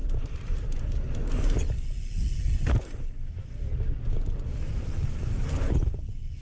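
Wind buffeting the microphone of a mountain bike camera, with tyre noise over hard dirt. There is a sharp knock about three seconds in and a smaller one near the end, as the bike lands off dirt jumps.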